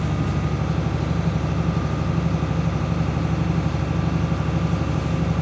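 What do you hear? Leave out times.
School bus engine running steadily, heard from the driver's seat.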